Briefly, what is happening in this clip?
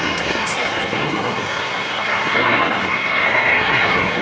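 Jet airliner turbofan engines on a wet runway.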